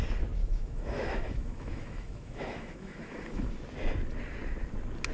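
Wind buffeting the microphone over the rumble of a mountain bike rolling fast down a dirt singletrack, swelling and easing unevenly, with one sharp click near the end.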